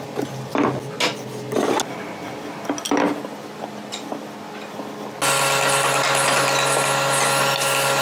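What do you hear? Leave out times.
Scattered knocks and scrapes from a pencil, a steel ruler and pine pieces being handled on a wooden workbench.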